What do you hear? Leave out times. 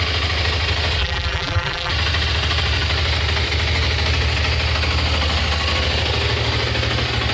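BMW F 650 GS Dakar's single-cylinder engine idling steadily, with no revving.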